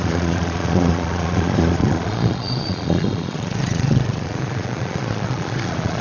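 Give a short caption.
Motorcycle engine running steadily under way, with wind and road noise and surrounding street traffic, including motorcycle tricycles.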